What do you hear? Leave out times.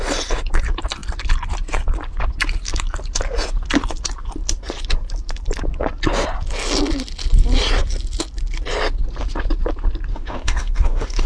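Close-miked eating.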